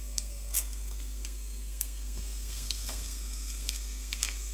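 Mustard seeds, chana dal and urad dal frying in hot oil for a tempering: a steady sizzle with scattered sharp crackles as the seeds splutter.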